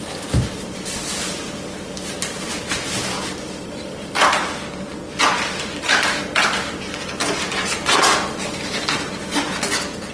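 Large scissors cutting through primed artist's canvas pulled off a roll: a series of short, crisp snips with the canvas rustling, coming at irregular intervals from about four seconds in.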